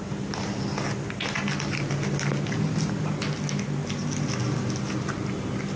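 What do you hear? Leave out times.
A long-haired cat chewing a treat: faint, irregular small clicks and smacks.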